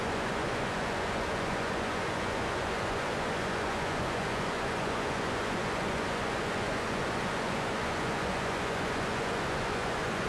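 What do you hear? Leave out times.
Loud steady rushing hiss of air noise on an Airbus A340 flight deck during the approach.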